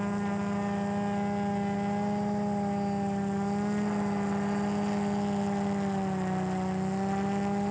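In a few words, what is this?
drone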